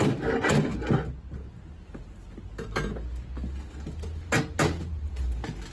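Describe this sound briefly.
A steel crowbar levering and scraping at the smashed door and lining of a Phoenix SS1180 steel safe, with irregular bursts of metallic clanks, knocks and rattles.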